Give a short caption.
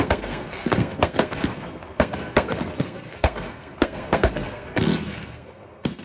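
Argento "Walküre" 131-shot compound firework cake (30, 25 and 20 mm calibres) firing shot after shot.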